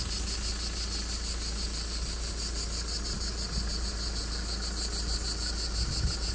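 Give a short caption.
Steady, high-pitched chirring of insects in the heat, a continuous chorus.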